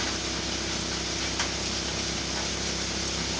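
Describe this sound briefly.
Soybean cutter thresher running steadily under load: a constant mechanical drone and rush from the machine's engine and threshing drum while it threshes soybean plants and delivers grain from its outlet chute.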